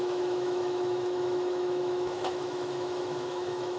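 Tumble dryer running: a steady mechanical hum with one constant tone and one faint tick about halfway through.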